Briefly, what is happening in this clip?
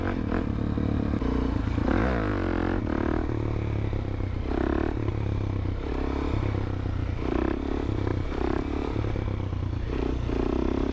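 Suzuki DR-Z400SM single-cylinder four-stroke engine running through an aftermarket FMF PowerCore 4 exhaust while being ridden, loud throughout.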